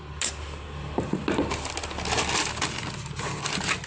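Tissue paper rustling and crinkling in a cardboard shoebox as a canvas sneaker is handled over it, with a few sharp taps and clicks, the loudest about one and a half seconds in.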